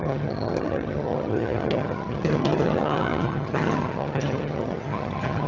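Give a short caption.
Indoor soccer ball being kicked and bouncing on a sports-hall floor, with a few sharp thuds.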